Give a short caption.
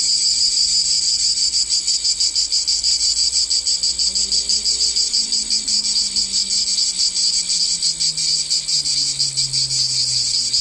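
Cicadas singing in a continuous chorus: a dense, high, buzzing drone with a fast pulsing rhythm.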